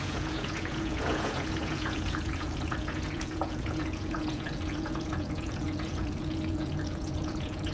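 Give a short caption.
Potato wedges deep-frying in two wire baskets in a commercial deep fryer: the oil bubbles and crackles steadily.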